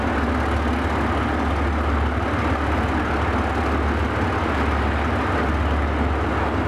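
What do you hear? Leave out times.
Alco diesel locomotive of the narrow-gauge White Pass & Yukon Route running steadily close by, a loud low engine drone under the noise of the moving train.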